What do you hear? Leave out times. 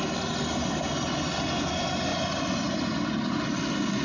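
Holmer Terra Variant 600 self-propelled slurry applicator driving across the field with its engine running steadily.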